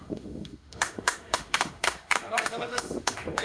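Hand claps from a few people, irregular and sharp, starting about a second in and going on to the end, with men's voices over them.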